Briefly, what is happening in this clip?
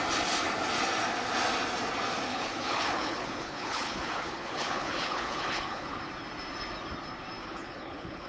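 BAe 146 four-engine jet on final approach, gear down.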